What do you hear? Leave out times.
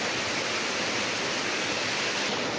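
Waterfall cascading over rocky steps: a steady rush of white water splashing over stones. Its tone shifts abruptly a few times.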